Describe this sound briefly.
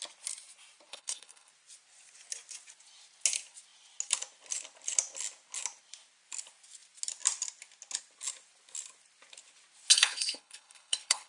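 Hand tools and metal parts clinking and tapping against each other in irregular clusters.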